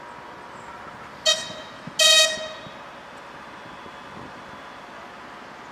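Train horn giving two toots, a short one and then a louder, longer one, as a driver's greeting.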